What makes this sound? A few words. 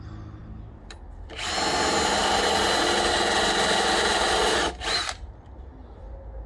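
cordless drill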